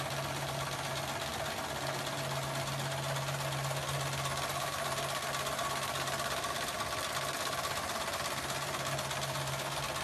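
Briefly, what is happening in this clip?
Firecracker production machinery running: fast, steady mechanical clatter over a motor hum and a steady whine.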